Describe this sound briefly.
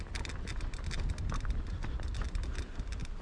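Rocky Mountain Instinct full-suspension mountain bike descending a rocky dirt trail: wind buffeting the microphone as a steady low rumble, with constant rattling and clicking from the tyres over rocks and the bike's chain and frame.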